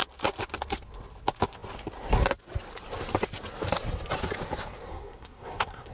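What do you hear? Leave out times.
A heavily taped cardboard LP mailer being cut and torn open: packing tape ripping and cardboard crinkling, in irregular rasps and sharp snaps.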